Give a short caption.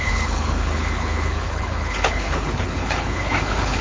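Diesel engines of heavy earthmoving machinery running hard, with a reversing alarm beeping at an even pace through most of it and occasional metallic clanks.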